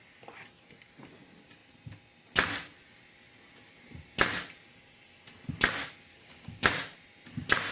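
Pneumatic nailer firing five times, about a second apart, driving nails into glued plywood layers; each shot is a sharp bang. A couple of faint knocks come before the first shot.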